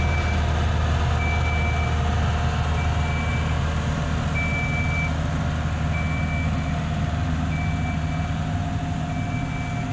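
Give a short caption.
Double-drum tandem asphalt roller with its diesel engine running in a steady low drone.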